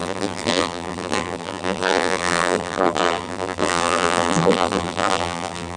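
Cardboard box flap opened and a clear plastic tray holding the antenna slid out and handled: irregular rustles, scrapes and light knocks of cardboard and plastic packaging.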